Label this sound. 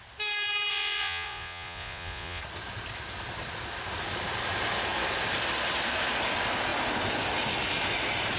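train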